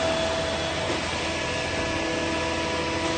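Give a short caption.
Concrete mixer truck's diesel engine running steadily.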